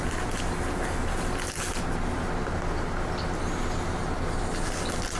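Scattered rustles and small clicks of a knife box and its packaging being handled during an unboxing, over a steady low rumble.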